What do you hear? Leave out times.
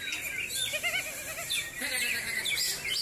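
Several caged green leafbirds (cucak ijo) singing at once, a dense tangle of rapid high chirps, trills and whistled phrases overlapping with one another.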